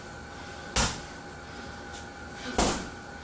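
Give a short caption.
Boxing gloves punching a hanging heavy bag: about fifteen short thuds at an uneven pace, some single blows and some quick runs of two to four punches.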